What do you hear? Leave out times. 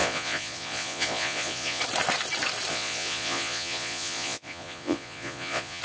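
Boiled meat pieces deep-frying in hot oil in an iron wok: a dense crackling sizzle, with clicks and scrapes of a slotted spoon stirring them.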